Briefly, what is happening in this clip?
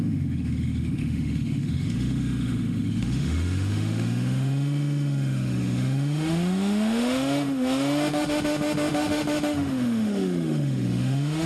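A Mercury Sable wagon's engine revving hard over and over during a front-wheel-drive burnout on gravel, the pitch climbing and dropping again and again while the front tire spins.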